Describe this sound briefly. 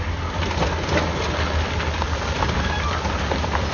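Heavy diesel earthmoving machine running steadily with a low engine rumble and constant clanking and rattling of metal and rock.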